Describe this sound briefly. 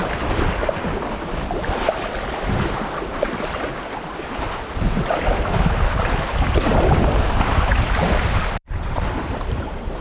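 Wind buffeting the microphone over choppy sea water sloshing and splashing around a sea kayak's hull, in irregular surges.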